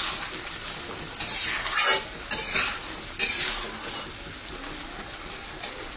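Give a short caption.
Metal spatula scraping and stirring bottle gourd stems and potato in a posto sauce in a black wok on the stove.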